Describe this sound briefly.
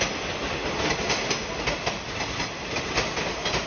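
A Tobu 8000 series electric commuter train approaching and running past close by, its wheels clicking steadily over the rail joints.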